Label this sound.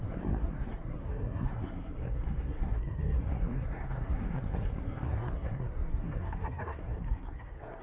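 mountain bike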